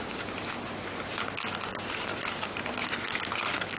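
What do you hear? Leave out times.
A plastic Blu-ray case and its paper insert being handled.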